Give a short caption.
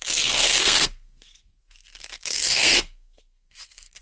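Hook-and-loop (Velcro) strips and round patches being peeled off one after another.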